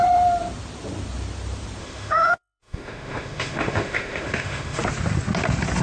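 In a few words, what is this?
cat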